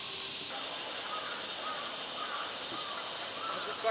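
Steady, high-pitched drone of a summer cicada chorus, with a few faint short calls over it partway through.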